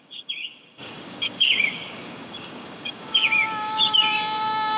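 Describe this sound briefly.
Small songbirds chirping.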